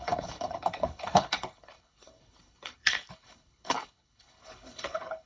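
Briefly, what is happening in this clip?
Plastic side cover of an e-bike frame being pulled off and handled.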